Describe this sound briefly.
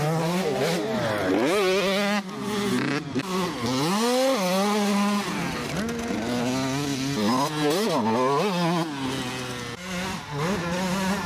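Off-road motorcycle engine revving hard, its pitch climbing and dropping over and over as the throttle is opened and shut on the dirt trail.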